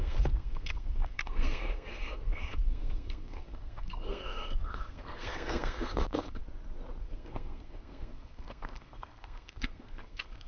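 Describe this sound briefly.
Close-up wet chewing and biting of cooked pig leg meat and rice eaten by hand, with repeated mouth smacks and clicks.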